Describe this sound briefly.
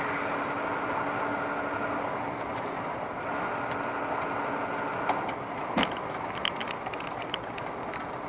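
Steady engine and road noise heard from inside a car cabin at highway speed.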